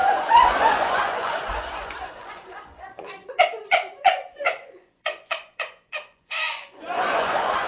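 Laughter: several people laughing together, then one voice laughing in short separate bursts, then the group laughing again.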